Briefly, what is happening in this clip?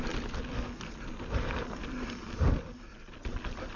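Mountain bike ridden along a dirt trail: a steady rush of tyre and wind noise, broken by frequent, irregular heavy thumps as the bike hits bumps.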